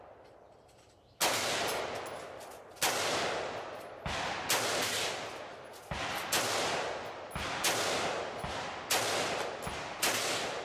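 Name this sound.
gunshot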